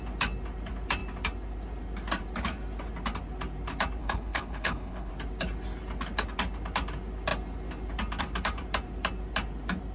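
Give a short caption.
Potatoes being mashed by hand in a metal saucepan.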